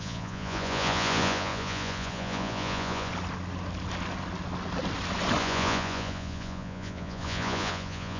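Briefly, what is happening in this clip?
Small waves lapping at a sandy shoreline.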